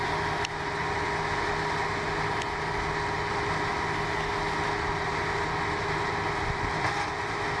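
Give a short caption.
Tractor engine running steadily, pulling a working Feraboli Trotter Omnia round baler-wrapper combination, with a steady mechanical whine held over the engine's rumble.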